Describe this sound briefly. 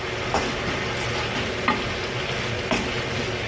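Shredded dried filefish frying in oil with a sticky gochujang sauce in a nonstick pan, sizzling steadily while a wooden spatula stirs it. Several sharp knocks come at irregular intervals as the spatula strikes the pan.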